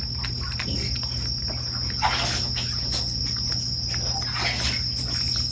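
Cat licking a small plate clean: faint, quiet licking clicks, with a short pause partway through. A steady thin high tone and a low hum run underneath.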